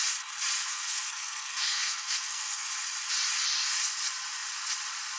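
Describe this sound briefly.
Oxyacetylene torch flame hissing while bronze brazing rod is melted into grooves cut in steel.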